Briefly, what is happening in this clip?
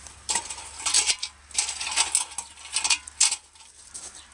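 Chrome car hubcap clinking and scraping on gravel as it is picked up and tipped to empty out rainwater.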